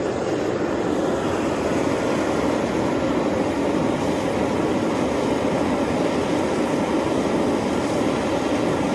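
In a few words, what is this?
steam vent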